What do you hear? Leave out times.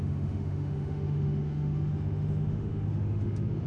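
Steady low rumble inside the cabin of a KiHa 283 series diesel express railcar under way, from its diesel engines and its wheels on the rails.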